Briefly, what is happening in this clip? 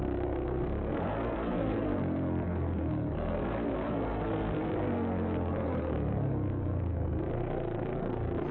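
Quad (ATV) engine running loud under way, its pitch rising and falling over and over as the throttle is opened and eased off.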